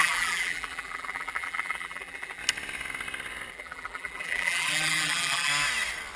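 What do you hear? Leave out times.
Chainsaw revved in repeated bursts, each rising to full speed and falling back to idle, as it cuts into a tree trunk.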